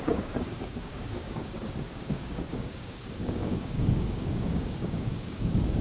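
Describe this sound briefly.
Steady rain falling.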